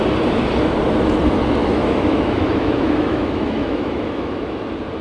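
Boeing 747-8F's four GEnx-2B67 turbofan engines running after landing, a steady jet rumble that slowly fades.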